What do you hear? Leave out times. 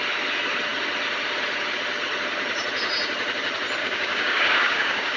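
Horizontal directional drilling rig running steadily under load as it drives its drill rod into the ground, with a few short sharp clicks.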